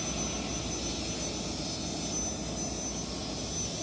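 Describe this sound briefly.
Workshop machinery running steadily: a constant loud mechanical rush with a faint high whine that comes and goes.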